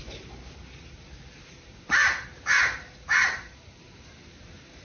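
A crow cawing three times in quick succession, harsh calls about half a second apart.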